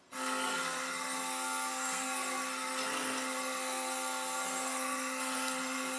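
The drilling spindle of a CNC3018-based PCB drilling machine starts about a third of a second in and runs at steady speed with a high, even whine. A few faint ticks sound over it.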